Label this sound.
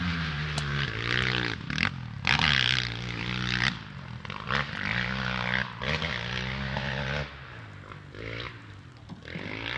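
voices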